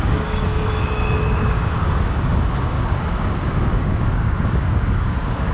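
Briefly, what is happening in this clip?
Steady road and wind noise of a car driving along a busy multi-lane expressway at about 65 to 75 km/h, with a heavy low rumble.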